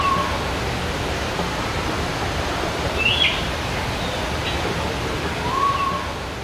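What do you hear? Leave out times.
Looped outdoor ambience of bird calls over a steady rushing noise.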